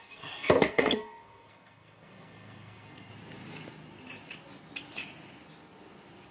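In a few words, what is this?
clay shards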